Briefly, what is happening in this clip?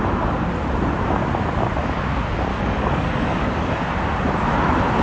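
Steady, even rumble of a twin-engine jet airliner, a Boeing 787, on final approach, with wind buffeting the microphone.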